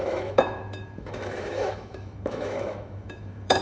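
Knife blade scraping chopped red onion across a plastic chopping board into a glass mixing bowl, in three strokes. A few sharp taps against the glass bowl follow near the end, each ringing briefly.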